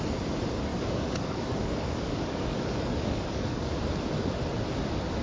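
River rapids rushing, a steady, unbroken roar of water.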